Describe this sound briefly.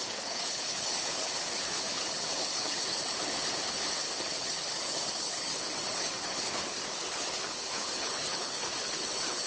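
WDG3A diesel locomotives running past on the track, a steady engine-and-wheel noise with a strong hiss on top.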